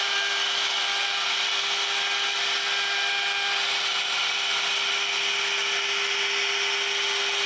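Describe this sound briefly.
1325 CNC wood router spindle running at a steady pitch while its bit carves a relief pattern into a wooden panel, with a constant hiss of cutting.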